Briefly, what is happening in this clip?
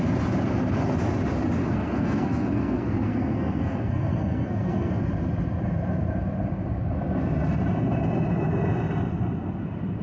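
Norfolk Southern mixed freight train's tank cars and boxcars rolling past over a road grade crossing, heard from inside a car.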